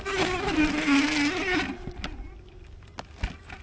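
Electric mountain bike's mid-drive motor whining, its pitch dipping lower for about a second, over a rush of riding noise; it fades out about two seconds in, leaving faint clicks.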